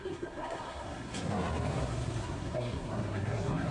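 Porsche 911 S's air-cooled two-litre flat-six starting about one and a half seconds in, catching with a loud burst and then settling to a steady idle, with voices around it.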